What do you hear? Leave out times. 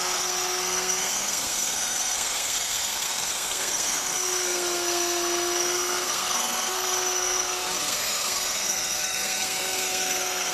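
Electric plunge router winding down.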